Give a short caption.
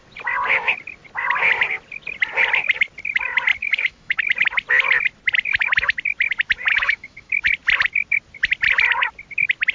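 Common quail calling: a long run of short, sharp calls in quick succession, broken by brief pauses.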